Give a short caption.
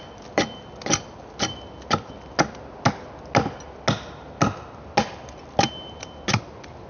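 Axe chopping into an upright wooden pole as it is hewn down one side.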